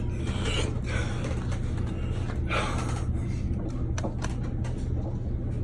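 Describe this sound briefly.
A man gasping and breathing hard through his mouth, a string of short sharp breaths over a steady low hum, his mouth burning from black Carolina Reaper pepper chocolate.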